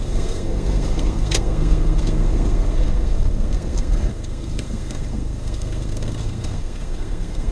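Car running along a paved road, heard from inside the cabin: a steady low engine and tyre rumble, with a sharp click about a second in.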